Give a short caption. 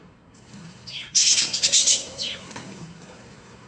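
A flock of budgerigars chirping and chattering in many short high calls.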